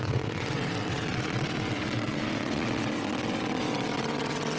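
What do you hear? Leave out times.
Combustion engine of a scale RC Fokker D.V biplane running in flight, a steady buzz whose pitch slides slowly up and down.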